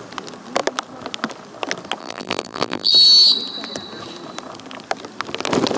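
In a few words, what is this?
whistle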